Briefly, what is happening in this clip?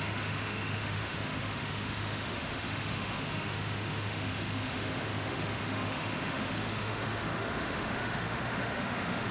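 Air ambulance helicopter running on the ground: a steady turbine whine over a low rotor hum.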